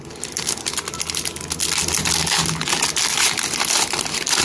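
Foil wrapper of a Pro Set hockey card pack being torn open and crinkled by hand: a run of crackling rustles, loudest in the middle.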